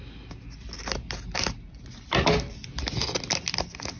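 Foil trading-card pack wrapper crinkling and being torn open by hand: a few separate sharp rips, the loudest about halfway through, then a quick run of small crackles near the end.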